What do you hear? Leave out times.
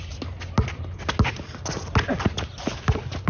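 Basketball dribbled hard on an outdoor court in a run of irregular bounces, thinning out as the ball is shot.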